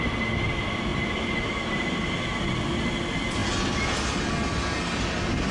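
Elizabeth line Class 345 Aventra electric train moving along the platform: a steady rumble of wheels on rail under a constant high electric whine. About three and a half seconds in, a hissing, higher-pitched sound joins in.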